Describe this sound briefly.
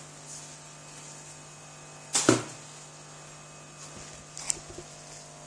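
24-inch Värnamo metal shaper running.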